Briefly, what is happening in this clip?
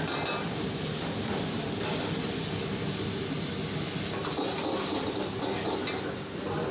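Stir-frying in a wok over a high gas flame: food sizzling while a metal ladle scrapes and clanks against the wok now and then, over a steady rushing noise from the burner.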